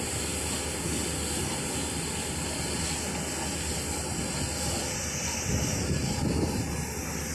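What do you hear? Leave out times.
Steady rumble and swish of a passenger coach rolling slowly through an automatic coach wash plant, its tall rotating brushes scrubbing along the coach side.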